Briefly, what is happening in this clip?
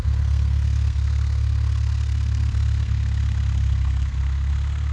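Single-engine light propeller plane on its landing approach, the engine droning steadily at low power as it comes closer, with a slow falling sweep in the higher part of the sound as it passes. A steady low rumble lies under it throughout.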